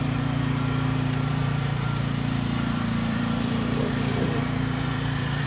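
An engine running steadily: a low, even hum that holds without change.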